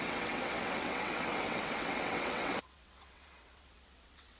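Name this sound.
gas torch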